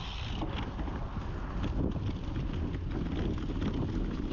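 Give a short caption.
Wind buffeting the microphone of a seat-mounted camera on a cyclocross bike being raced, with the bike rattling and clicking as its tyres run over rough ground. A higher hiss comes and goes several times.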